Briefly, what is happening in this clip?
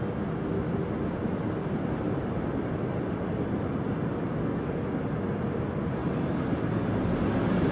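Road traffic noise: a motor vehicle's engine hum and rushing noise that swell, ease off and swell again.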